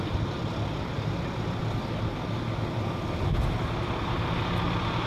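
Steady low rumble of idling vehicle engines under general outdoor background noise, with a faint thump about three and a half seconds in.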